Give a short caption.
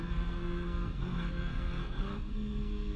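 Mini Cooper engine running hard under load.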